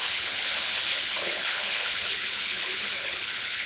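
Egg- and cornflour-coated chicken pieces sizzling steadily in hot oil in a kadhai.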